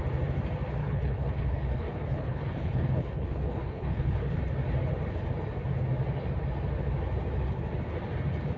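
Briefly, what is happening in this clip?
Steady deep rumble of the 12393 Sampoorna Kranti Express running at high speed, its wheels on the rails heard from inside the passenger coach.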